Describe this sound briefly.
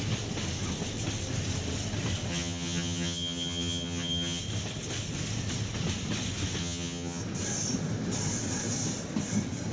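Train rolling past, its wheels clicking steadily over rail joints.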